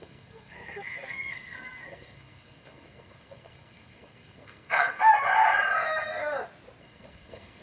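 A rooster crows once loudly about four and a half seconds in, a long call lasting under two seconds that drops off at the end. A fainter crow comes about half a second in, and soft short clucks sound in between.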